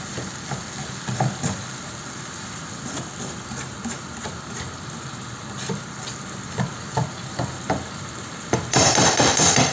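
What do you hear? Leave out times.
A spoon stirring dal in a frying pan, with scattered light scrapes and taps against the pan.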